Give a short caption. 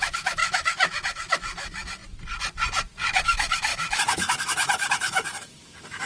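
Thin-bladed hand saw cutting into a wooden board, rapid back-and-forth strokes rasping through the wood in several long runs with short pauses between them. It is cutting the kerfs along marked lines for a hand-cut wood joint.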